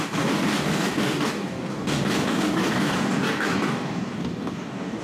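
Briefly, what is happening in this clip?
Freight train cars (covered hoppers, tank cars and gondolas) rolling past, their wheels clacking rhythmically over the rail joints.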